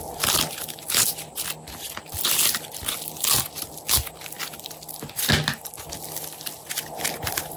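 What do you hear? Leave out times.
Slime being peeled off a plastic mold and stretched and twisted by hand: irregular sticky clicks and pops, a few much louder than the rest.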